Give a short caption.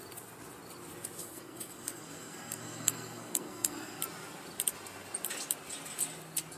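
Light irregular clicks and crinkles of a small paper flip book and its wrapper being opened and handled.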